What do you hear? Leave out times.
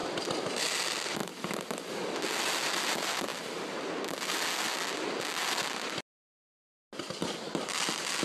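Aerial fireworks firing in a rapid string: many sharp launch reports and bursts over a continuous hiss.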